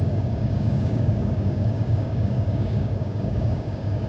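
Passenger train running along the track, a steady low rolling noise of the coach's wheels on the rails heard from inside the coach.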